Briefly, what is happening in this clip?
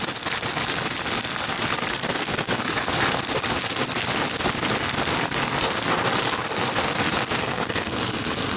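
Thin kale-and-chili pancake batter frying in oil in a pan, a steady sizzle and crackle. A few sharp clicks of a spatula against the pan stand out.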